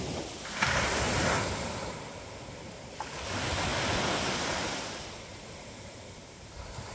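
Small sea waves breaking on a sandy beach and washing up the shore: two surges of surf, about half a second in and again around three and a half seconds in, each easing off as the water runs back.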